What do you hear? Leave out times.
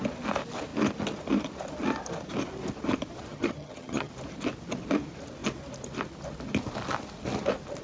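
Close-miked chewing of dry, crumbly Ural Black clay: a dense run of small crisp crunches as a mouthful is ground between the teeth.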